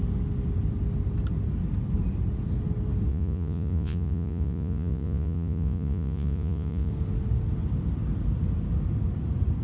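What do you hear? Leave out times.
Steady in-flight cabin noise of an airliner: a deep engine and airflow rumble with a steady hum that drifts slightly up in pitch. A few faint clicks.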